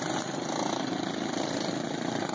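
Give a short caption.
A pack of racing lawn mowers with factory-stock single-cylinder engines running together around a dirt track, a steady, even engine drone.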